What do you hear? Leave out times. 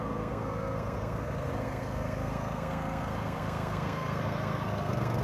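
Ride-on lawn tractor running while mowing grass.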